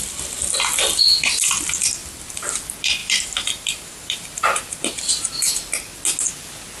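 Small clear soap pieces crunching and crackling as fingers press and rub them through the grid of a plastic fry cutter: soft, irregular clicks and crunches, many in quick succession.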